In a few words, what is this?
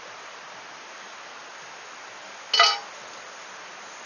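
tongs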